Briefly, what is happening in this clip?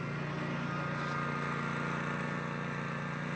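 Cub Cadet zero-turn riding mower's engine running steadily while mowing tall grass.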